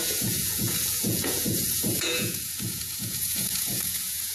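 Chopped vegetables sizzling in hot oil while being stir-fried, the stirring utensil scraping the pan in quick repeated strokes. A sharp clack against the pan comes about two seconds in.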